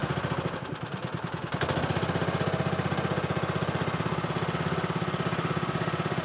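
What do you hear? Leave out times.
A small engine running steadily with an even, fast pulse.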